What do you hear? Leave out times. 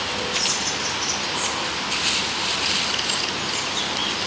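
Steady outdoor background hiss with faint, scattered high chirps of small birds.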